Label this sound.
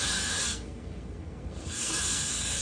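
hairspray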